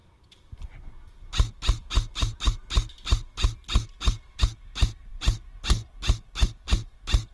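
Airsoft rifle fired semi-automatically again and again, a sharp crack with a low thump on each shot, about three and a half shots a second, starting about one and a half seconds in.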